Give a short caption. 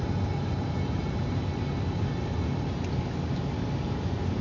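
Steady background noise of running aquarium equipment, the pumps and water flow of the tanks.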